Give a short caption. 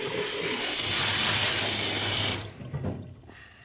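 Tap water running from a faucet into and over a plastic water-filter housing, rinsing it out in a stainless steel sink.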